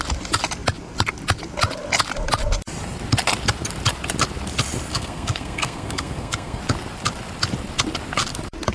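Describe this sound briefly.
Beaten egg frying in a black iron wok, spitting and popping in a dense crackle of sharp clicks.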